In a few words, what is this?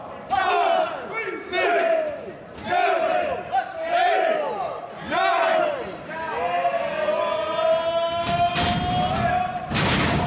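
wrestling match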